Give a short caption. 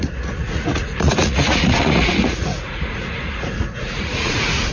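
A cardboard toy box with a plastic window being handled and turned over in the hands: faint rustling and scuffing.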